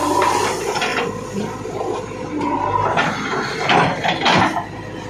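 JCB 3DX backhoe loader's diesel engine running steadily as it works its hydraulics, with a few metallic knocks from the backhoe bucket and arm; two sharp clanks about three and a half and four and a half seconds in are the loudest sounds.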